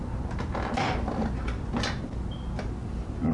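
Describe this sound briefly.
Scattered plastic clicks and knocks from handling a countertop vacuum sealer and its bag.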